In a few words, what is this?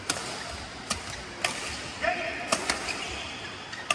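badminton racket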